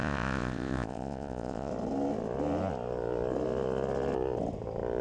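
Honda CRF150R's single-cylinder four-stroke engine revving under throttle on a dirt motocross track. The pitch climbs, drops sharply about a second in, then rises and falls with the throttle.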